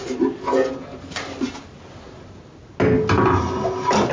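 Metal parts clanking as they are handled. About three seconds in comes one louder metallic clang that rings briefly before fading.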